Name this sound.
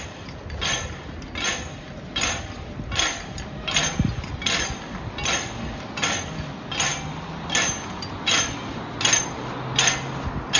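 staff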